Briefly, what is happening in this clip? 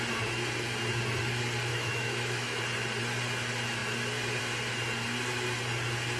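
Countertop blender motor running steadily as it purées a freshly boiled green salsa with serrano chiles.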